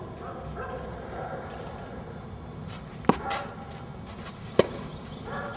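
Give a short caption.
Tennis racket strikes on the ball during a doubles rally.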